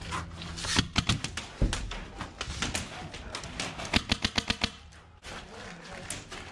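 Airsoft guns firing in rapid bursts of sharp clacks, with a dense burst about three and a half seconds in.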